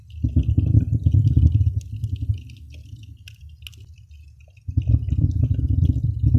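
Muffled underwater sound picked up by a submerged camera: two low surges of water noise, each about two seconds long and a couple of seconds apart, over a faint steady crackle of tiny clicks.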